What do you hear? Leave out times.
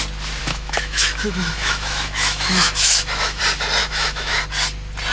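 Rustling of sleeping bags and clothing with heavy breathing as a couple make out in a tent, a few soft vocal sounds in between. A low steady hum runs underneath.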